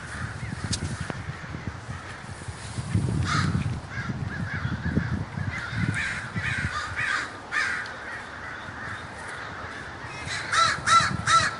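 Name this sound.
crow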